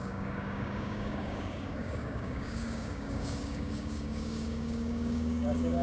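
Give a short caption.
Highway traffic passing close by: vehicles going by one after another.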